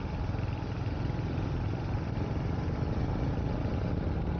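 Motorcycle engine running steadily while riding, with a heavy low rumble mixed with rushing wind and road noise.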